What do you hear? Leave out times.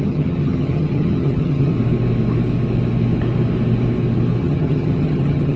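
Saltwater aquarium equipment humming steadily: a low, even drone with no breaks.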